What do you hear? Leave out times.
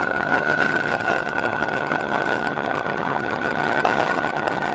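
Northern Ireland Railways Class 80 diesel-electric multiple unit on the move, heard from a window on board: steady running noise with a held high-pitched whine.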